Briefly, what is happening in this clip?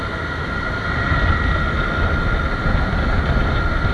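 Honda CRF250 Rally's single-cylinder four-stroke engine running under way.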